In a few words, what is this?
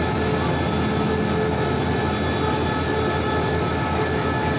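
locomotive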